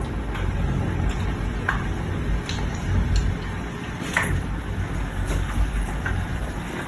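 Cut potato fries frying in a pot of hot oil: a faint, steady bubbling sizzle with a few scattered soft ticks and pops as more fries are dropped in a few at a time.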